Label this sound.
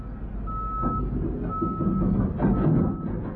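reversing alarm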